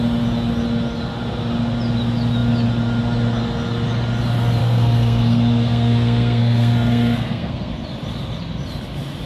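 A steady low motor hum, like an engine running at a constant speed, that stops suddenly near the end. Faint short high chirps come and go over it.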